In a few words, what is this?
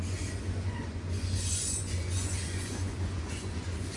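freight train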